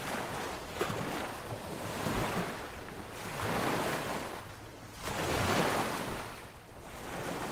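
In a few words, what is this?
surf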